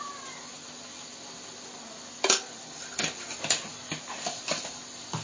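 Metal kitchen utensils clinking and knocking, a run of about eight sharp clinks starting about two and a half seconds in, over a faint steady hum.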